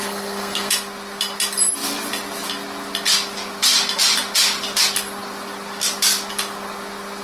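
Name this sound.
metal shelf parts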